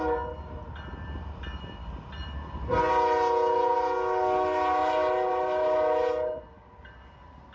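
A BNSF freight locomotive's Nathan K5HL five-chime air horn sounds a short blast, then a long blast of about three and a half seconds, over the low rumble of diesel locomotives passing close by.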